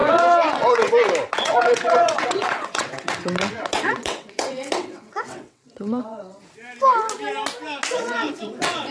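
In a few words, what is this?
shouting voices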